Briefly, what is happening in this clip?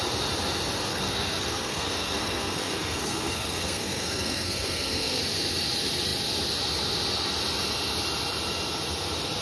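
Aircraft engines running on an airport apron.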